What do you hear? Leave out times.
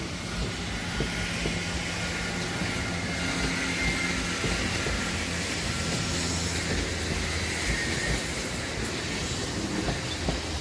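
Three-car-set South Western Railway Class 455/456 electric multiple unit pulling out of the platform and gathering speed: a steady low rumble, its wheels clicking over the rail joints, with some wheel squeal.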